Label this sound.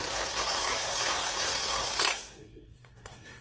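power tool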